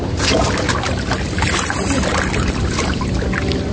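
Steady low drone of a boat engine running, with light hiss and scattered small clicks over it.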